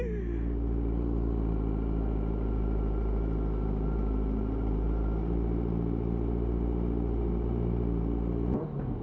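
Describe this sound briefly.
Kawasaki Ninja 1000's inline-four engine running under way at a fairly steady pitch.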